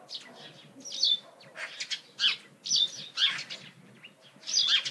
Filotas, Greece - Mornings of the past